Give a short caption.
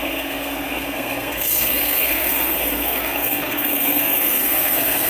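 A cheap bandsaw running and cutting a strip from a pink foam insulation board.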